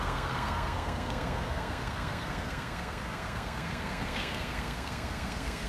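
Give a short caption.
Road traffic: a vehicle passing.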